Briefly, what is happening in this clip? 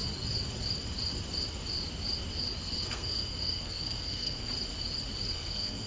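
Crickets chirping in a faint, steady, high-pitched pulsing chorus.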